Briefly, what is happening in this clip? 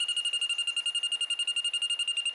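Recorded songbird calls used for masteran tutoring.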